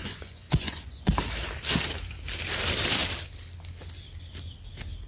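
Small hand spade chopping into dry soil and roots while digging out wild yam tubers: five sharp strikes roughly half a second apart, then a longer scrape through soil and dry leaves about three seconds in.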